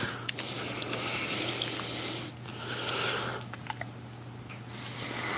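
A man's faint breathing and blowing in three breathy bursts, the last with his hands cupped over his mouth, with a few small clicks between them.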